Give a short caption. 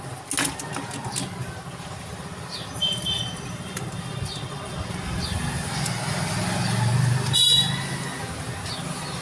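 Road traffic with a low engine hum and short vehicle-horn toots.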